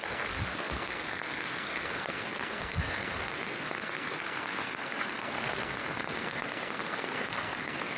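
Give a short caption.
Steady rain falling on wet gravel ground: a constant hiss with scattered drop taps.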